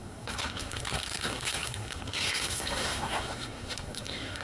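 A picture book being lowered and handled, its paper and cover rustling and crinkling in a run of crackles that starts about half a second in.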